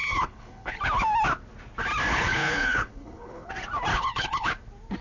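Chickens clucking and squawking in a string of short calls, with one longer drawn-out call about one and a half seconds in.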